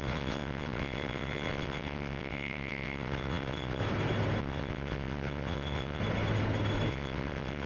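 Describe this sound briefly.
Steady running noise of a 100 series Shinkansen at speed, heard inside the passenger cabin: a constant rumble of wheels on rail, with a faint high whine.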